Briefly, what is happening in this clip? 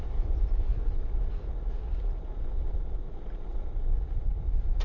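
Scattered knocks and scrapes over a steady low rumble.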